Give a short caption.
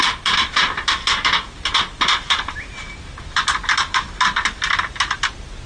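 Thin sheet-metal roll-up stove flue pipe crackling and clicking as it is flexed and rolled round a titanium storage tube by hand.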